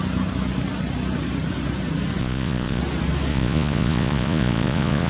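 Steady outdoor background noise with a low droning hum, which eases a little after the start and grows again near the end; no monkey calls stand out.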